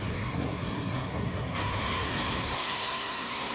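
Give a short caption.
Hawker 125-series business jet's engines whining steadily as it taxis close by, with a light aircraft's propeller engine running nearby.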